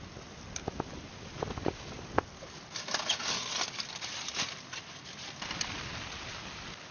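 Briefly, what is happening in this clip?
A metal spoon scraping and clicking against a small camping frying pan and bowl as food is stirred and served, with crackling and foil crinkling.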